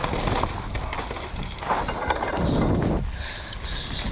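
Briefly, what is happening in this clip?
Wind rushing over the microphone and tyre noise from a mountain bike riding fast down a dirt trail, with knocks and rattles from the bike over bumps.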